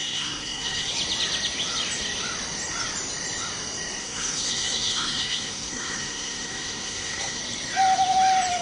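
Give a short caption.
Forest ambience.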